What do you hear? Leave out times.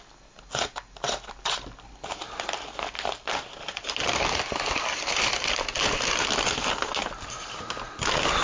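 Brown paper bag rustling and crinkling as it is handled and opened. A few sharp separate crackles come first.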